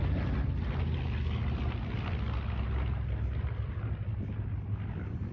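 Piston engines of a vintage warbird flying low past the crowd, a loud steady propeller drone that fades somewhat near the end.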